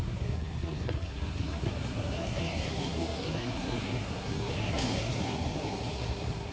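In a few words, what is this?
vehicle engine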